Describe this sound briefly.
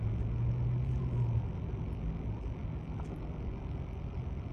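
Steady low rumble of distant road traffic.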